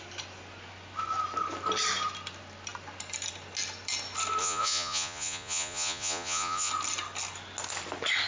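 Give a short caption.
Metallic clinks and taps as a steel lower crash bar is handled and fitted against a motorcycle engine, with bolts and washers knocking on the metal.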